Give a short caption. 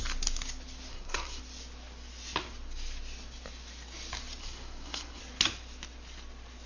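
A few faint clicks.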